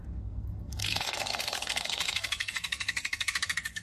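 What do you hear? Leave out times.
A paint-filled balloon pierced with a skewer: a short burst of noise with a low thump.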